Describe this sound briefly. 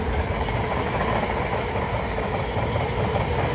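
Freight train of intermodal container flat wagons, many running empty, passing through a station at speed, with the steady rumble and clatter of wheels on the rails.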